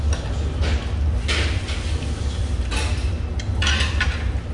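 Metal chopsticks clinking and scraping against dishes and an earthenware ttukbaegi pot while food is picked up for a cabbage-leaf wrap: a few separate short clinks over a steady low hum.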